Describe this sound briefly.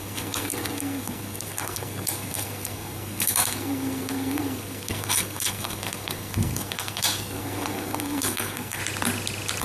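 Plastic prying pick working around the edge of a Huawei Y550 smartphone's plastic frame, with irregular small clicks, snaps and scrapes as the housing is prised apart.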